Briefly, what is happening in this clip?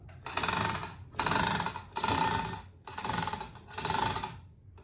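Manual chain hoist being hauled by hand, the chain rattling through the hoist with each pull.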